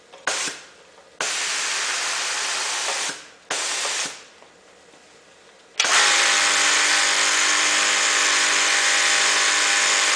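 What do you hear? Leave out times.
HAMS MHA-SSM100-J industrial automatic side-seam sewing unit at work. It makes a few short hissing bursts.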